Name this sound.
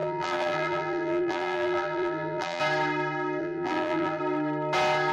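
church bell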